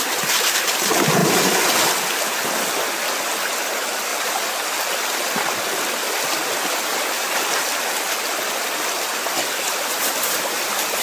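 A small stream's water flowing steadily, a little louder about a second in.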